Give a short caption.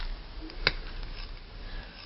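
Cutlery and dishes clinking at a dinner table: scattered sharp taps of metal on china, coming in small clusters.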